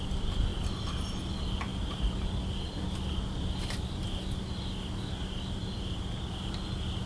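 Steady high-pitched chirping chorus of crickets, with a low rumble underneath and a few faint clicks.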